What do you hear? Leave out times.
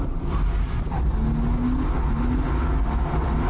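Drift car sliding with its tyres skidding while the engine runs at high revs, with short rising rev surges every so often.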